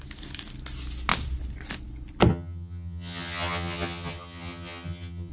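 Plastic shrink-wrap film being cut with a folding knife and peeled off a cardboard box: crinkling plastic with a few sharp snaps, the loudest about two seconds in, then denser crinkling over the last couple of seconds as the film is pulled away.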